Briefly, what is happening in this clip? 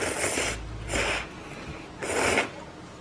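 A person slurping noodles: four short slurps.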